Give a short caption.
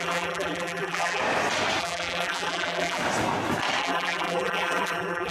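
Hockey skates scraping and carving across the ice in repeated hissing bursts, with occasional sharp thuds of puck and stick.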